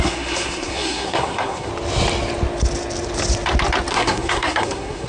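Canon G1020 inkjet printer running its power-on initialization: irregular mechanical clicks and knocks from the carriage and gear train over a steady faint hum, with a quick run of clicks about three and a half seconds in.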